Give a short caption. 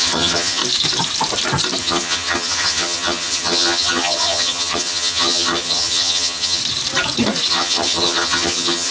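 Chopped garlic and onion hitting hot oil in a wok and sizzling.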